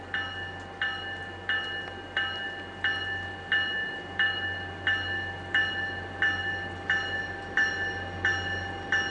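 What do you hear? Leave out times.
MBTA F40PH-3C diesel locomotive approaching.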